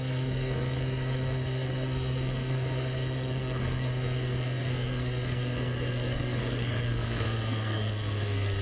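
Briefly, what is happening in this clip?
Motorcycle engine running steadily while riding, with wind and road noise, heard from a camera mounted on the bike.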